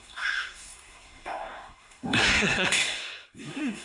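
A man laughing in several bursts, the loudest just past the middle.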